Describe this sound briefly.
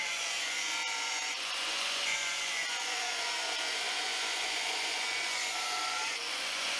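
A stiff wire brush scrubs rust from a steel axle casing by hand.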